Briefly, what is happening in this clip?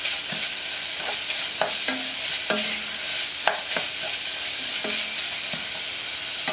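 Beef, scallions and hot pepper flakes frying in a pot with a steady sizzle, while a wooden spoon stirs and scrapes them, knocking against the pot in short irregular taps.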